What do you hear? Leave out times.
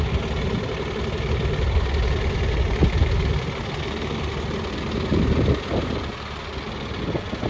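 Volvo FL7 truck's six-cylinder diesel engine idling steadily.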